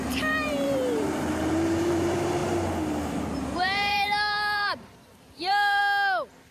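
Garbage truck's engine revving as it pulls away, with a low rumble and a pitch that rises slowly and then falls off. From about halfway through, a child's voice sings several long held notes.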